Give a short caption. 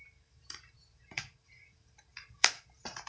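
A few light clicks and taps of slim plastic DVD cases being handled.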